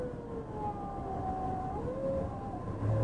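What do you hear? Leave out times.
Yui Rail 1000 series monorail car running, its Hitachi IGBT VVVF inverter whining in several tones that slide up and down in pitch over a steady low running rumble.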